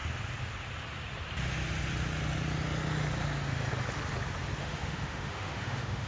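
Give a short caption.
Cars and a pickup truck driving through a flooded street, their tyres swishing and splashing through standing water over a steady engine hum.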